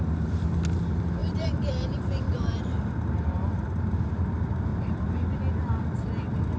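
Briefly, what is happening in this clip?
Steady low rumble of a car, heard from inside the cabin, with brief voices now and then.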